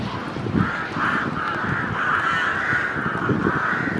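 Rooks cawing at their nesting colony in spring. Several birds give harsh caws that overlap into an almost unbroken chorus from about a second in.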